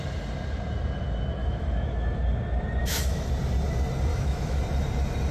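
EMD SD70M diesel-electric locomotive with a 16-cylinder 710 prime mover, rumbling steadily as it creeps ahead, with a faint whine that rises slightly in pitch. Two short hisses of air come about two and a half seconds in and at the end.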